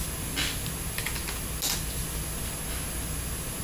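A few light keystrokes on a computer keyboard, the sharpest about two seconds in.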